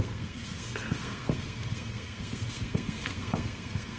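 Marker pen writing on a whiteboard: faint, scattered short taps and squeaks as letters are written.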